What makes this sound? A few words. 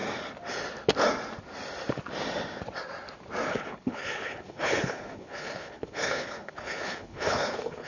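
breathing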